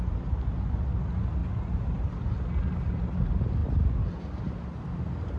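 Steady low rumble of outdoor city ambience, with wind buffeting the phone's microphone.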